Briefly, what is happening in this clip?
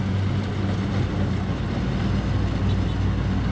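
Road traffic: a steady low engine drone.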